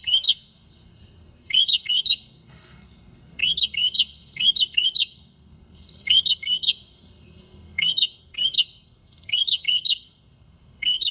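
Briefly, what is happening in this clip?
Caged prenjak singing.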